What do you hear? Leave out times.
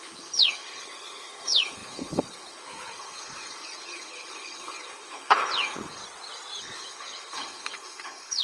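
Common tailorbird calling.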